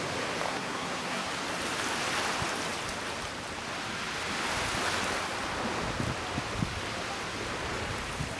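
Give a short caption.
Wind gusting across the microphone over the wash of choppy sea.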